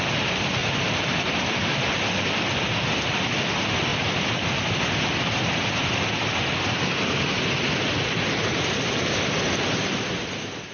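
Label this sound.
rain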